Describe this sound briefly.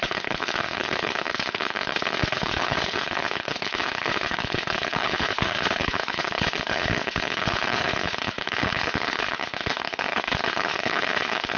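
A long string of firecrackers going off, the bangs packed so close together that they form one continuous rapid crackle with no let-up.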